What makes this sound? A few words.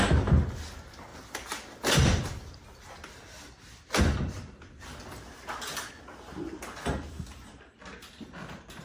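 garage door opener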